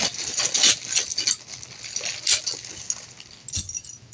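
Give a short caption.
Plastic Lego bricks clattering and clicking as they are handled and sifted, in short bursts of rattling with quiet gaps between.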